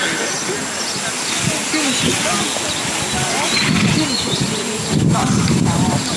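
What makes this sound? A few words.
horse hooves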